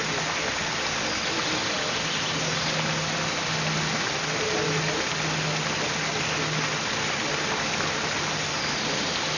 Eremitage, Bayreuth, Deutschland - grosses Basin
grosses Basin, all fountains working